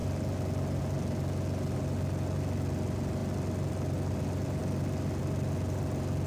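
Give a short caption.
Single-engine light airplane's piston engine and two-blade propeller running steadily at cruise power, heard from inside the cockpit, with an unchanging pitch.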